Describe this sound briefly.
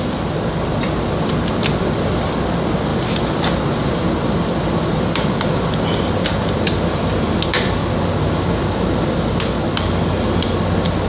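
Hand ratchet clicking in short, scattered runs as the cam sprocket bolts on a Mopar 440 big-block are run down snug, over the steady hum of an air conditioner.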